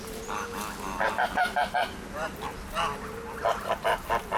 During the time I pick up beer capsules for my neighboor, who is collecting this kind of objects, a huge herd of geese is coming to see me. The birds are very angry : fshhhhhh they said !
Ottignies-Louvain-la-Neuve, Belgium